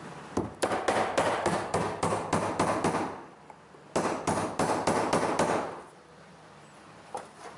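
Hammer striking at the top pine board of a tongue-and-groove wall: two runs of quick, regular blows, about four a second, the second run shorter.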